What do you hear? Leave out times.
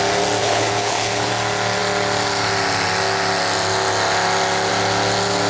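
Lifted Chevrolet Suburban mud truck's engine running hard at high revs as it churns through deep mud.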